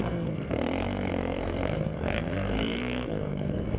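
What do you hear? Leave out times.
Kawasaki KX450F dirt bike's single-cylinder four-stroke engine at race pace, heard close up from a helmet camera, its pitch rising and falling over and over as the throttle is opened and closed.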